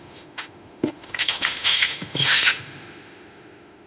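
Handling of stacked heavy sacks: a knock about a second in, then a burst of harsh scraping and tearing noises that dies away before three seconds.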